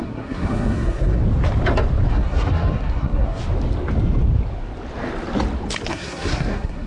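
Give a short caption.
Wind rumbling and gusting across the microphone on an open boat at sea, over the wash of the sea, with a few short knocks.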